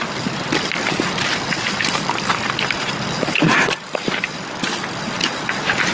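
Footsteps crunching over loose river cobbles, with stones clicking and clacking at irregular intervals. A louder scuff ending in a sharp knock comes a little before four seconds in.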